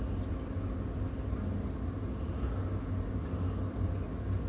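Steady low hum of background room noise, like a ventilation fan or air conditioner running; no distinct event stands out.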